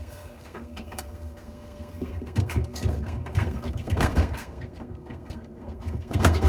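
Front-loading washing machine's steel drum turned by hand with a towel inside: a low rumble with irregular knocks and clicks, swelling a few times.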